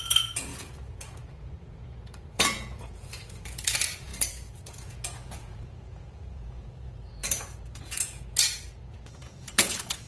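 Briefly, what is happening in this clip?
Metal mower parts and bagged hardware clinking and knocking as they are handled and set down, in irregular single knocks.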